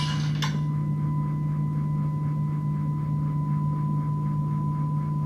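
A 1,000 Hz tuning fork ringing as one steady pure tone, held over a water-filled resonance tube. There is a light tap just under a second in, and a steady low hum underneath.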